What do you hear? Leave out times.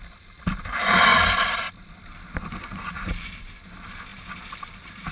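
Wind and surf noise picked up by a GoPro in its housing on a windsurf boom, with scattered knocks from the rig being handled.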